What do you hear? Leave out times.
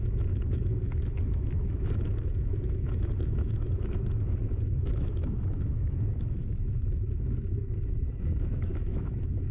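Mountain bike rolling fast over a dry dirt and stony trail, heard from a camera mounted on the bike. There is a loud steady rumble of tyres and wind on the microphone, with scattered sharp knocks and rattles as the wheels hit stones.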